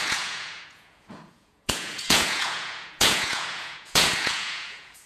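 Five suppressed rifle shots fired at an uneven pace, two of them in quick succession about two seconds in, each followed by a short fading echo.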